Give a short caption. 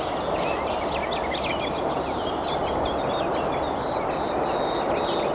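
Field ambience.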